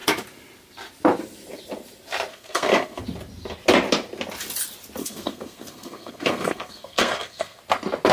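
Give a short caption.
Irregular knocks, clicks and clatters of hand tools being put away into a toolbox.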